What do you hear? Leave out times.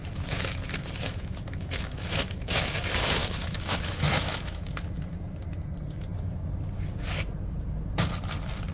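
Close handling noises.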